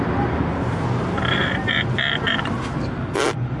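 Steady low rumble inside a car. About one and a half seconds in come four short croaky, quack-like vocal sounds, then a brief rush of breath or rustle near the end.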